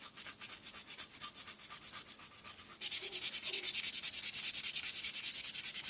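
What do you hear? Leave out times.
Small wire brush scrubbing wet, greasy steel lathe parts in a tub of degreaser.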